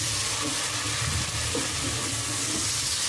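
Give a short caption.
Sliced onions sizzling in hot oil in a metal pot, frying until they turn brown, with a spoon stirring them and now and then scraping and knocking against the pot.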